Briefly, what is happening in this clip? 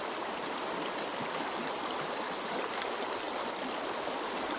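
Shallow river water running steadily over stones, a continuous babble of flowing water, its tone shifting slightly a few times.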